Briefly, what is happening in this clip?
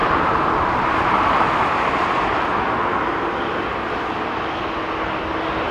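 Boeing 737-800 converted freighter's CFM56-7B jet engines at taxi power, a steady rushing hum.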